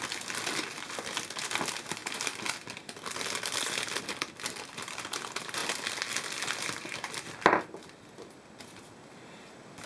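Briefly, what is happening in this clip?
Clear cellophane bag and the foil-wrapped chocolate eggs inside crinkling steadily as hands open the bag and tip the eggs out.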